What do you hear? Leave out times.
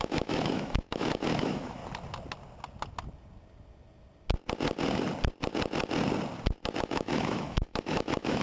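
DPMS AR-15 rifle in .223/5.56 firing. A few light clicks come first.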